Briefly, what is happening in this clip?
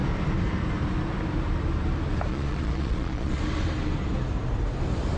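Street traffic: cars running past in a steady rumble.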